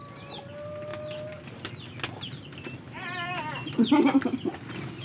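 Birds chirping repeatedly in the background, with a chicken's wavering call about three seconds in, followed by a short, louder, lower sound.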